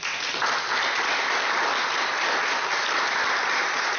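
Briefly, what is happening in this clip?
Audience applause in a lecture hall.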